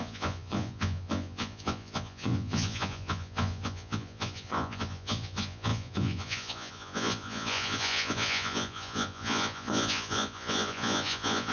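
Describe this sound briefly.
A pestle pounding and crushing blocks of gym chalk in a mortar.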